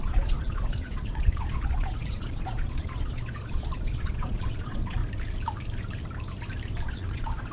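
Water dripping and trickling: many small drops plinking irregularly over a low steady rumble.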